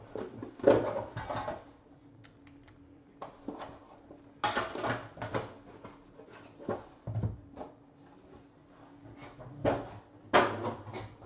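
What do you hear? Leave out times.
Hands opening a Panini Immaculate Baseball trading-card box: cardboard rubbing and scraping as the lid is slid off, with scattered taps and knocks as the boxes are handled and set down.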